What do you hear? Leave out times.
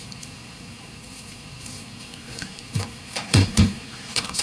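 Hands handling a red rubber cling stamp and clear acrylic stamp blocks while mounting the stamp.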